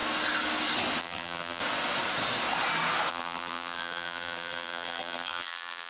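Automated aluminium die-casting cell (a WELLISH C/200 D cold-chamber die-casting machine with its extraction robot) running, a steady hiss of machinery and air. There is one sharp click about five and a half seconds in.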